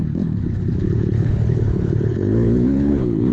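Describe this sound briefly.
2007 Honda CRF250R's single-cylinder four-stroke engine under hard riding around a motocross track, revving up and dropping back again and again as the rider works the throttle and gears.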